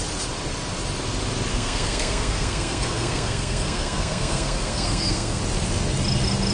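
Steady rushing roadside noise with a low rumble, and a few faint short high-pitched tones about five and six and a half seconds in.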